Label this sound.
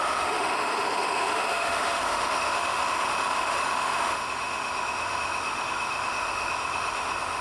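air compressor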